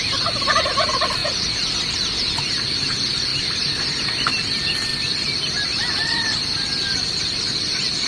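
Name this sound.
wild turkey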